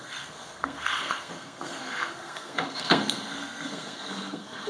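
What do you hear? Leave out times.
A child's bentwood armchair scraping and knocking as it is pushed along a wooden floor.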